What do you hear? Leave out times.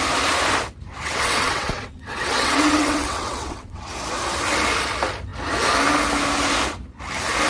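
Kyosho Blizzard RC snowcat driving in short stop-start runs over wet concrete.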